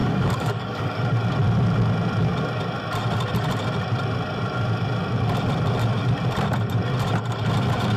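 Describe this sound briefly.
Loud, steady road-traffic and engine noise, with many short clicks and rattles.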